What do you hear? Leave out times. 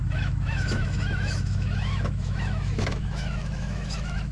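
RC rock crawler with a Hobbywing Fusion SE 1800 brushless motor crawling over rocks: a motor whine that rises and falls with the throttle, with clicks and knocks of tires and chassis on rock.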